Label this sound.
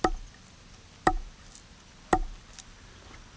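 knife stabbing wood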